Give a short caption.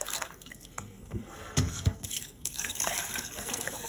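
Brown rice being washed by hand in a pot of water in a stainless steel sink: water sloshing and splashing unevenly as the grains are stirred and rubbed.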